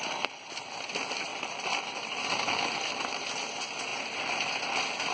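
A shopping cart rolling fast across a hard store floor: its wheels and wire basket give a steady rattling clatter.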